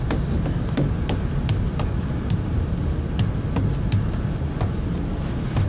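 High-heeled shoes clicking on a wooden floor: a run of light, unevenly spaced footstep clicks, about two or three a second.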